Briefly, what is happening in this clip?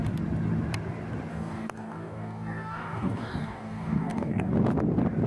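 Wind buffeting the microphone outdoors.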